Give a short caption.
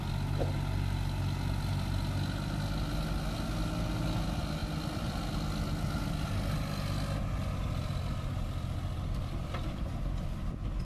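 Diesel farm tractor engine running steadily under load as it pulls a trolley loaded with sugarcane through deep mud.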